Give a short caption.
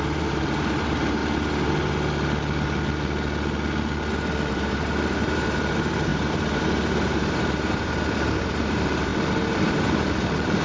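1940 Aeronca 65TC's Continental A-65 four-cylinder engine and propeller heard from inside the cockpit through the takeoff and climb.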